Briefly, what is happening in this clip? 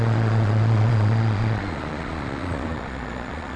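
Brushless electric motor and propeller of an E-flite Turbo Timber RC plane, heard from the plane itself.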